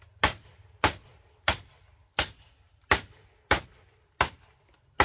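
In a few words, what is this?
hand tool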